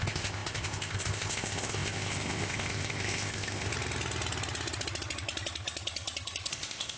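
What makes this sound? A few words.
motorcycle engine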